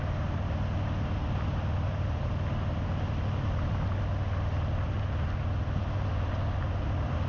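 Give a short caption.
2018 Harley-Davidson Fat Bob's V-twin engine running steadily under way, picked up by a handlebar-mounted camera, with a constant rush of wind noise over it.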